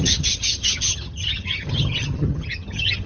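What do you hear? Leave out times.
A flock of budgerigars chirping and chattering continuously, many birds at once.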